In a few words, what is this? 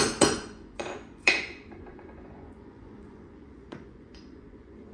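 hammer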